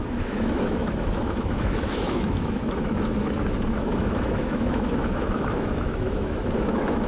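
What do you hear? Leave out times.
Mountain bike tyres rolling fast over a gravel forest trail, with wind buffeting the microphone and frequent knocks and rattles from the bike over bumps.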